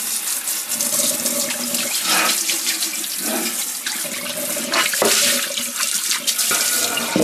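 Pull-down kitchen faucet sprayer running, water spraying over a bamboo cutting board and splashing into the sink as it is rinsed. The water shuts off suddenly at the end.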